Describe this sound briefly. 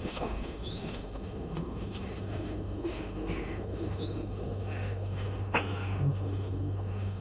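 Steady high-pitched chirring of crickets, with a few sharp knocks.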